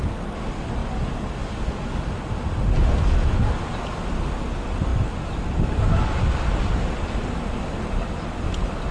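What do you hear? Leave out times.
Wind buffeting a bicycle-mounted camera's microphone, with tyre and road noise while riding along.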